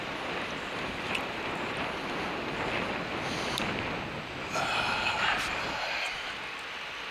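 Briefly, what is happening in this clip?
Wind rushing over the microphone of a camera riding along on an electric bike, over the hum of city street traffic.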